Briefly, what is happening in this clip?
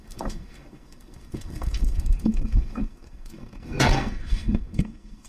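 Bumps, rustles and clicks of the microphone being handled, with a heavy low rumble.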